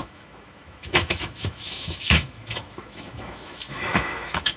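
Vinyl LP jacket and its paper and plastic sleeves being handled: rustling and light clacks, with one sharp knock a little over two seconds in.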